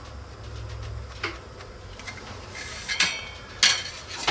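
Light handling sounds of a steel rule and mechanical pencil on a wooden workbench: a short scratchy stroke about three seconds in, then a few sharp metallic clicks near the end as the rule is lifted and set down.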